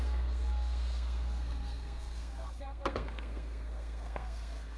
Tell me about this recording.
Firecrackers and fireworks, Traffic sound, Baishatun Matsu Pilgrimage Procession